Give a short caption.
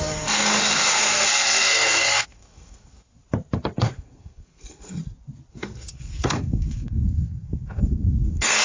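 Makita 18V cordless jigsaw cutting curves in a wooden board, the blade chattering rapidly through the wood. It runs in several long stretches with short stops and brief starts between them.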